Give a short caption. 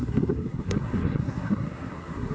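Outdoor ambience in three short clips cut together.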